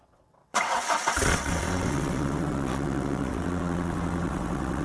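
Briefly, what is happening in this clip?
A few faint clicks.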